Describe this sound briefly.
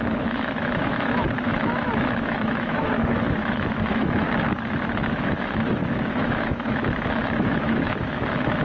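Burley bicycle trailer rolling along the road behind a bike, with rattles and knocks from the trailer and a rushing road-and-wind noise.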